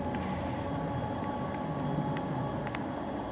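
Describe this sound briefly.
Fairground observation-tower ride running as its ring-shaped gondola climbs the mast: a steady mechanical hum with a thin whine.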